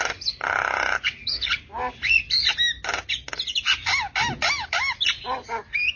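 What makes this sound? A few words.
myna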